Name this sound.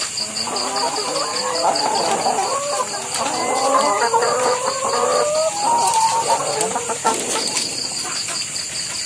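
chickens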